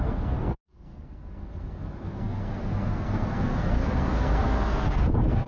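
City street traffic noise with wind on the microphone, building gradually to its loudest just before it cuts off near the end. It breaks off briefly about half a second in.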